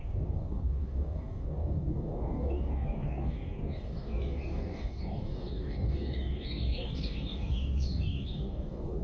19:16 Berlin, Königsheide, Teich - pond ambience